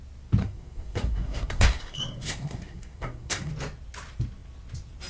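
Bedroom door being opened: a string of clicks and knocks with a short squeak, the loudest thumps about one and a half seconds in.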